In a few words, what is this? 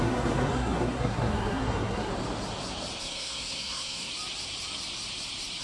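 cicada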